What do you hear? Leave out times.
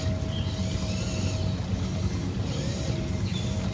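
Small electric gear motors of a radio-controlled crawler crane whining faintly as it lowers and swings its bucket.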